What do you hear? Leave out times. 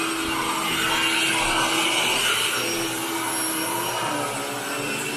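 Upright carpet vacuum cleaner running on carpet.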